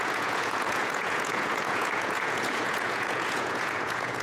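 A congregation applauding, a dense patter of many hands clapping that dies away near the end.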